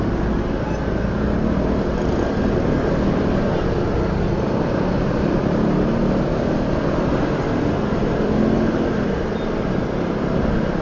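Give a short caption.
Steady engine hum and road noise of a moving vehicle in traffic, the engine's pitch wavering slightly.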